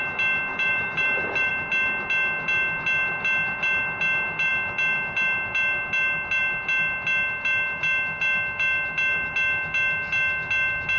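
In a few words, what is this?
steam whistle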